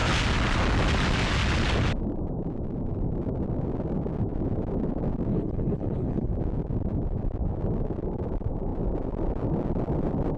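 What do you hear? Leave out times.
Heavy wind buffeting the microphone over the rush of water along a Montgomery 17 sailboat's hull as it sails at speed, loud and nearly constant.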